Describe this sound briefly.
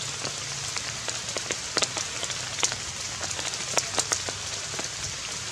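Rain or water drops pattering on wet leaves and forest leaf litter: a steady hiss with many sharp, irregular drop hits.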